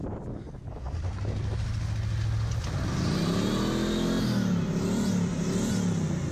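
Lincoln stretch limousine's engine revving under load as the long car climbs a steep dirt bank. It runs low and steady at first, then about two and a half seconds in rises in pitch and loudness, wavers, and eases off near the end.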